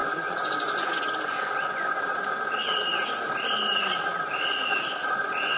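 A bird calling a short note four times, about once a second, starting about three seconds in, over a steady high-pitched drone.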